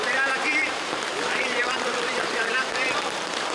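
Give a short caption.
Steady rain falling on an open football pitch.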